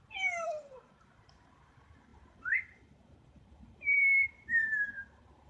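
African grey parrot whistling: first a falling call with overtones, then a quick rising whistle, and near the end two held whistled notes, the second a little lower and sliding down.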